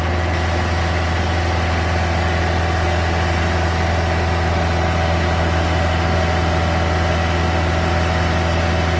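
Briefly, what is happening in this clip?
Diesel engine of a Genie Z-62/40 articulated boom lift running at a steady speed, with a constant low hum and no change in pitch or level.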